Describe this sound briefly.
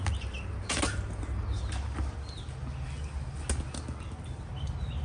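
Flatbreads being pried off the tandoor's hot clay walls with a metal hook and lifted out, with a few sharp knocks.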